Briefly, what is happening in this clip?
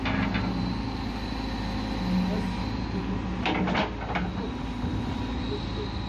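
Caterpillar backhoe loader's diesel engine running steadily while its rear digger bucket works in a trench, with a few sharp knocks.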